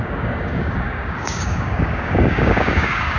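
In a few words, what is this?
wind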